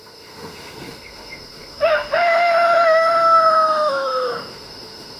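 A rooster crows once: a short first note, then a long held note that falls away at the end. The crow lacks the final note heard in the crow of the German travellers' own roosters.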